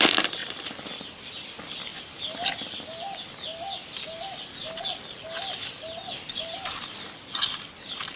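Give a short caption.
Metal parts of an Anauger vibratory well pump knocking as they are handled and set down.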